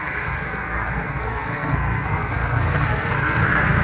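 Road traffic: a motor vehicle's engine rumble growing louder over the first two seconds as it approaches, then holding steady.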